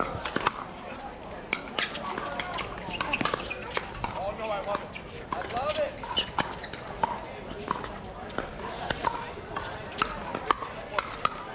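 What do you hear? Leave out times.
Pickleball doubles rally: paddles striking a hard plastic ball in an irregular run of sharp pops.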